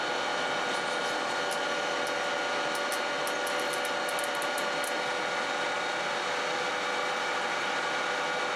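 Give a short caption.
Metal lathe running with a steady motor-and-gearbox hum.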